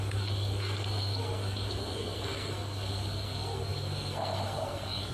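Insects trilling steadily in the bush at dusk, over a low steady hum that stops shortly before the end.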